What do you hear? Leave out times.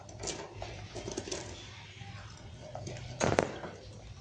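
Budgerigars nibbling and tugging at fresh seeding grass: soft, irregular beak clicks and grass rustling.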